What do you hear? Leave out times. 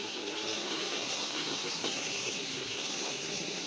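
Motor traffic running close by, a motorcycle engine among it: a steady engine noise whose pitch shifts slowly.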